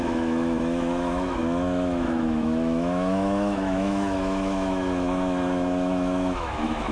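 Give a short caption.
Dirt bike engine running under load on a trail ride, its pitch rising and falling with the throttle and dropping briefly several times as the rider backs off or shifts.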